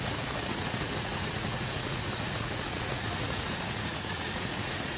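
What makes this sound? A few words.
hammer drill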